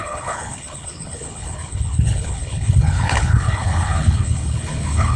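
A chicken clucking in short calls in the background, with one sharp tap a little past halfway through.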